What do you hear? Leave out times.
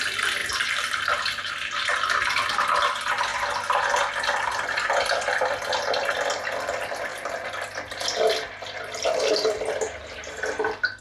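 Tap water poured steadily from a plastic measuring jug into an acrylic pico aquarium, splashing into the water gathering at the bottom.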